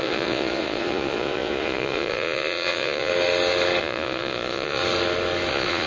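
A paramotor's engine and propeller droning steadily, growing a little louder about two seconds in, then easing back.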